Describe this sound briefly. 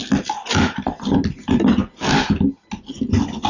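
A cardboard shipping box being opened.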